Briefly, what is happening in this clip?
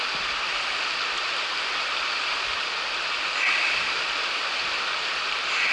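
Shallow river water running steadily over rocks in a riffle, an even rushing babble.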